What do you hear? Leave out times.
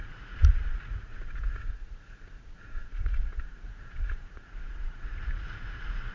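Downhill mountain bike ridden fast over rough dirt trail, heard through a helmet-mounted camera: wind buffeting the microphone and the bike rattling over bumps, with irregular knocks from hard impacts.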